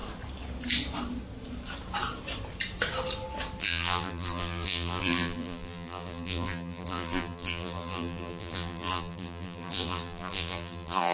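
Mukbang eating sounds: chewing and fingers mixing rice and chicken curry on steel plates, heard as a scatter of short wet clicks and squishes. Near the end comes a sudden louder, noisy burst.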